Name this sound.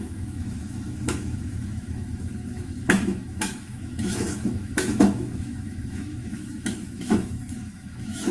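cooking pan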